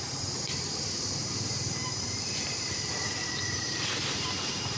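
Steady high-pitched insect chorus, with a single sharp click a little under a second in.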